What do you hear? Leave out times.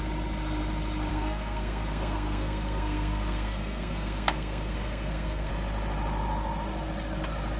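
JCB 3DX backhoe loader's diesel engine running steadily while the backhoe digs soil, with scattered clicks and knocks from the bucket and earth.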